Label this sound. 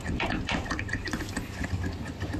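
hand tools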